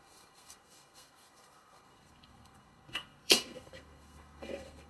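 Handling a small glass spice jar: quiet at first, then a couple of light clicks and one sharp click about three and a half seconds in, followed by a faint low hum.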